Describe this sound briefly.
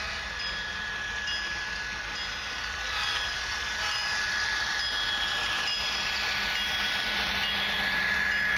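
HO scale model freight train running past on the layout track.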